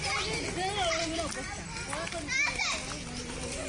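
Children's voices chattering and calling over one another, with a louder, high-pitched call about two and a half seconds in.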